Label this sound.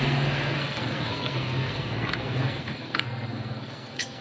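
draining liquid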